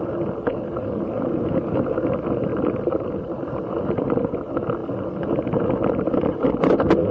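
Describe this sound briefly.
Mountain bike riding fast down a dirt trail: wind buffeting the handlebar-mounted camera's microphone over the rumble and rattle of the bike on the rough ground, with occasional sharp knocks from bumps.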